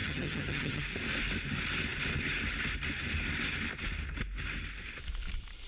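Kayak hull sliding fast over snow: a steady hiss with low rumbling and small bumps beneath. A sharp knock comes about four and a half seconds in, after which the hiss thins as the bow ploughs through snow.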